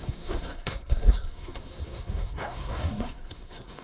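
A large cardboard shipping case being handled and shifted: dull thumps and cardboard scraping, with the loudest thump a little over a second in.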